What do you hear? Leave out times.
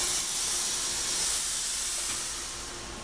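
Steel coil processing line running: a steady industrial machine hum.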